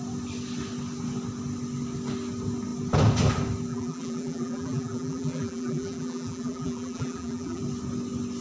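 Sliced shallots deep-frying in a large wok of hot oil: a steady sizzle with a low steady hum under it. About three seconds in, a single sharp clatter stands out above it.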